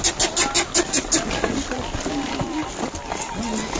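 Saddle horses stepping through soft mud, with faint men's voices. A fast, even run of high ticks fades out about one and a half seconds in.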